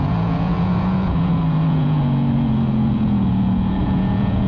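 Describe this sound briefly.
Modified race car's V8 engine running laps on a short oval.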